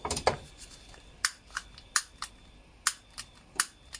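Long-nosed utility lighter clicking repeatedly as its trigger is pulled at a gas burner, about ten sharp clicks a few tenths of a second apart. Near the end there is a single louder, deeper thump.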